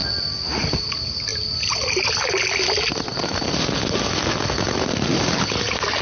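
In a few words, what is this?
water splashing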